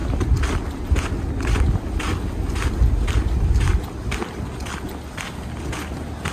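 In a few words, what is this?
footsteps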